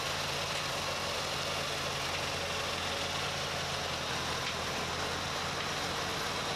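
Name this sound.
tractor engine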